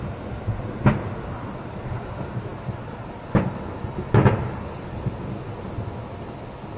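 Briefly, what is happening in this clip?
Fireworks going off: irregular booms and pops, some in quick clusters.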